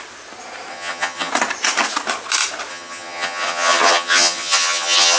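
Packing tape on a cardboard box being slit with a small knife: a run of short scraping, rasping cuts and light knocks on the box, loudest from about three and a half seconds in.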